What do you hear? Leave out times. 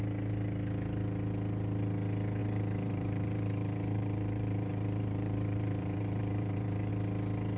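Engine of a motorized outrigger fishing boat running steadily under way, holding one even pitch.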